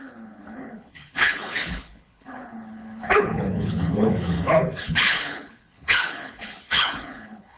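A dog barking repeatedly in sharp, separate barks, with a longer low drawn-out call around the middle.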